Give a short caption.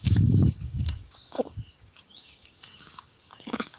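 A juvenile vervet monkey plucking and chewing fresh grass, with scattered rustling and crunching, while small birds chirp throughout.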